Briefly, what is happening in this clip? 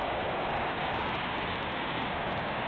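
Loud, steady wind noise rushing over the microphone of an open-seat Goat2 ultralight sailplane gliding down on its landing approach, with no engine, and with a whistle-like tone in it that wavers in pitch.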